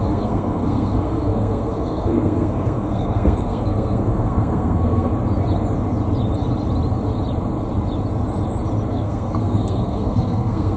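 Steady low outdoor background noise with faint, scattered short high chirps from small birds at the feeder.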